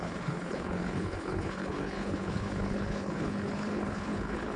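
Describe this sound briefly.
Sand buggy engine running under way, heard from inside the open cab.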